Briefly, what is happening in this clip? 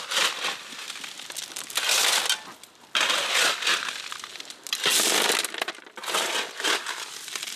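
Building-site work sounds.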